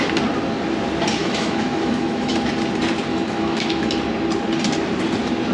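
Steady indoor machine hum holding a few constant tones, with scattered light clicks and clinks over it.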